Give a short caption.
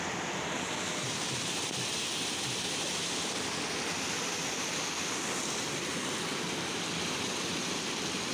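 Small waterfall on a mountain stream: water rushing and splashing in a steady, even wash.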